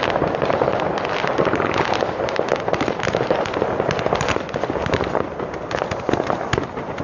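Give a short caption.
Fireworks going off densely: a continuous run of bangs and crackling from many shells and firecrackers.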